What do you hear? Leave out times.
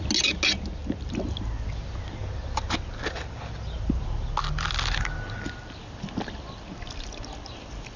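Scattered clicks, knocks and short crunchy scrapes of vegetables being handled and cut by hand at a table.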